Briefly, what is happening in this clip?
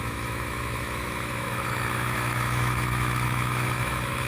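Paramotor engine and propeller running steadily in flight, heard from the pilot's seat.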